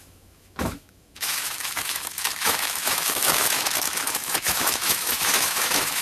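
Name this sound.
plastic bag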